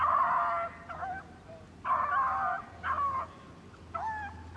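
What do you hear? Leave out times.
Pack of beagles baying on a rabbit's scent.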